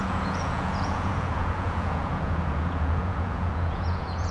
Portland, Dorset, UK - Old Hill footpath
South West England, England, United Kingdom, 28 April 2013